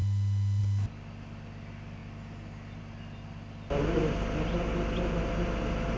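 A steady low hum for about a second, then faint outdoor background. About four seconds in, a road roller's engine starts up loudly, running steadily as the roller compacts fresh hot asphalt.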